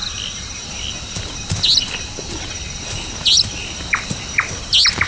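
Night wildlife ambience: a faint hiss with short high chirps about every second and a half. Near the end comes a fast run of about a dozen clicking calls in a second.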